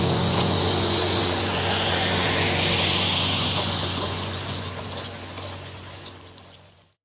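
Rain falling over a low held note, both fading out and stopping dead about six and a half seconds in.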